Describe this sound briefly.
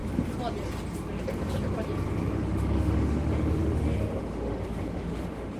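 VDL Citea CLF 120 city bus heard from inside the passenger cabin.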